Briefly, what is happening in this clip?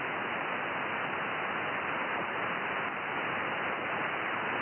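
Yaesu FTdx10 shortwave receiver being tuned across the 31-metre band in upper sideband: a steady static hiss with faint whistles sliding past as it crosses signals.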